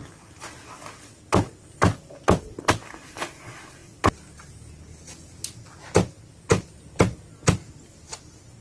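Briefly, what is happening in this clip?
Hand blade chopping leafy greens for animal fodder.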